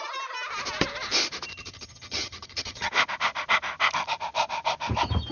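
Dog panting in quick, short breaths, a steady run of rapid puffs.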